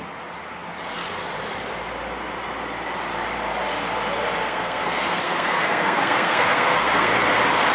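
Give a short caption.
Sperry Rail Service rail-flaw detector car #128, a self-propelled diesel rail car, running past on the track.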